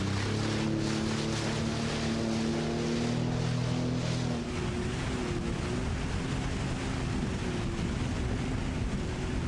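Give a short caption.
2020 Sea-Doo Fish Pro 170 jet ski's Rotax three-cylinder engine running at speed, with the rush of spray and water and wind on the microphone.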